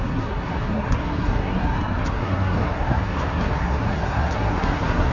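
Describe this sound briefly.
City street ambience with road traffic running steadily.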